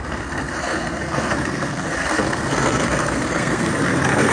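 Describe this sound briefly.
Skateboard wheels rolling on rough asphalt, growing louder as the rider comes closer, with scattered clicks and cracks.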